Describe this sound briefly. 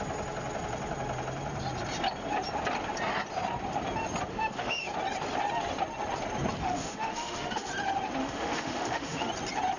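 Crawler bulldozer moving over crushed rock: its diesel engine running steadily while the steel tracks clank and rattle over the stones in a dense, continuous clatter.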